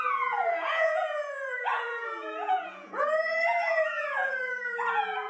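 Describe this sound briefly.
A man and a brown poodle howling together, a long run of rising and falling howls one after another.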